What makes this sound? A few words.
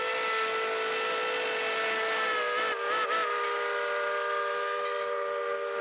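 steam locomotive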